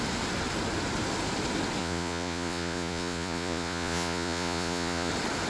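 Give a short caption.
Sea surf washing over the rocks as a steady, even rush.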